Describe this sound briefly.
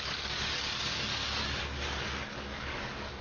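Van's RV-7 kit plane's engine and propeller running, heard from inside the cockpit.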